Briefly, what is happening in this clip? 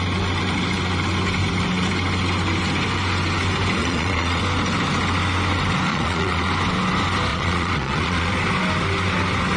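Kubota DC-70 combine harvester's diesel engine running steadily as the machine cuts rice.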